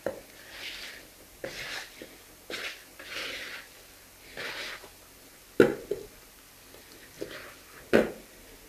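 Oiled hands kneading soft almond-croquet dough in a plastic bowl: soft rubbing and squishing, broken by a few sharp slaps and knocks of the dough and hands against the bowl, the loudest about five and a half and seven and a half seconds in.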